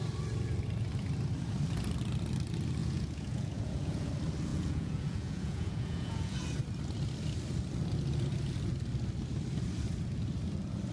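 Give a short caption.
A steady stream of motorcycles, mostly Harley-Davidson V-twin touring bikes, rumbling past at parade speed.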